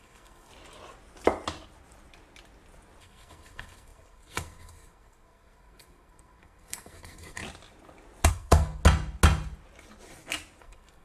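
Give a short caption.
Large kitchen knife cutting a John Dory on a plastic cutting board: scattered taps and scrapes.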